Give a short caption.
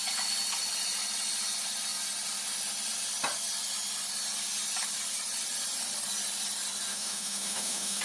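Wood-Mizer LT15 band sawmill with its electric motor and band blade running, a steady hiss with a faint whine.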